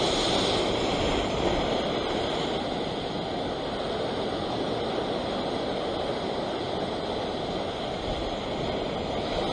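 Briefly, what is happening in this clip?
Ocean surf breaking and washing over a rock ledge: a steady rush of white water that swells and eases slowly as sets come in.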